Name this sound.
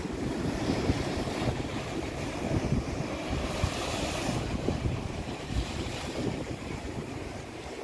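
ocean waves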